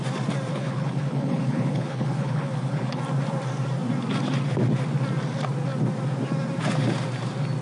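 A fly buzzing steadily, with a single sharp knock about four and a half seconds in.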